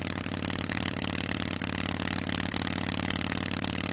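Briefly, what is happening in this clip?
Harley-Davidson Forty-Eight's air-cooled V-twin running through loud Vance & Hines aftermarket exhaust pipes, held at a steady, even engine speed.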